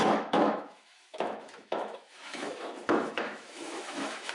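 Handling noise of a model airplane's wood-sheeted wing against its fuselage: several sharp knocks with a stretch of rubbing between them.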